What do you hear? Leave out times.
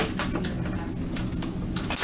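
Scattered sharp clicks and knocks of plastic printer parts being handled and worked with a screwdriver during disassembly of a Kyocera printer.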